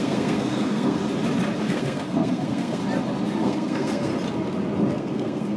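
Old Lisbon tram 28 running on its rails, heard from inside the car: a steady running noise with scattered clicks and knocks.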